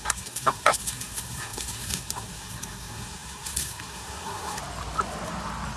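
Domestic hens clucking, a cluster of short calls in the first second, followed by scattered faint ticks.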